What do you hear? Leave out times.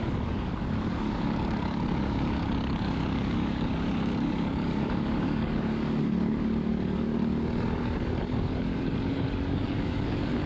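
Briggs & Stratton single-cylinder four-stroke kart engine at racing speed, its pitch falling and climbing again several times as the throttle is lifted and reopened.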